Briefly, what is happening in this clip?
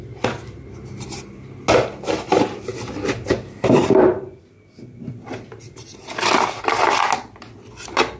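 Hands handling a Samsung Galaxy S20+ retail box and its cardboard and plastic inner trays: irregular scrapes, rustles and knocks as the parts are lifted out and set down on a wooden table.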